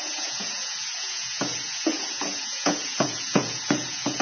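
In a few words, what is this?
stirring spoon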